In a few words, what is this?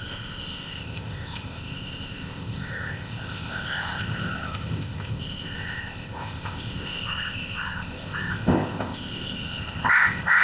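rooster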